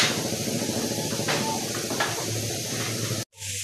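A steady hiss of background noise, with a few light clinks as a broken clay lid is set onto a clay pot. The sound drops out for an instant near the end.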